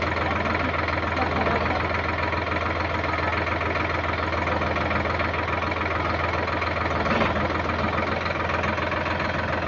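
Sonalika Tiger 55 hp tractor's diesel engine idling steadily, with a brief faint click about six and a half seconds in.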